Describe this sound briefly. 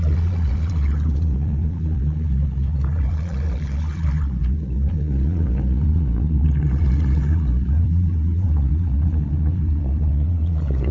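Charter boat's engine running with a steady low drone.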